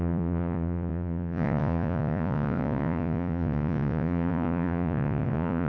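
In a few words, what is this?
vehicle engine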